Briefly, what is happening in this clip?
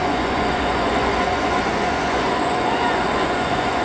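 Locomotive-hauled passenger train running slowly into a station platform, its coaches' wheels and brakes giving a steady squeal over the running noise.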